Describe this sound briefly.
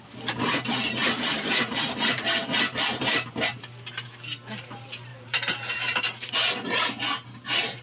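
Hand digging in stony earth and rubble: a steel digging bar scraping and knocking against rocks and soil, a dense run of gritty scrapes and knocks. A faint steady low hum runs beneath for the first two-thirds.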